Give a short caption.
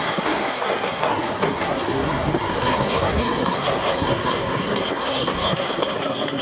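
Shantui crawler bulldozer working: its diesel engine runs steadily under the continuous metallic clatter of its steel tracks, with a faint steady whine.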